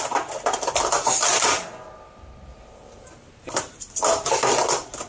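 Plastic sport-stacking cups being stacked and unstacked at speed on a mat: a fast clatter of cups clicking and slapping together. It stops for about two seconds near the middle, then starts again.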